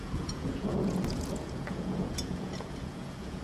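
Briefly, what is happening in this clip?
Tea poured from a porcelain teapot into a small cup.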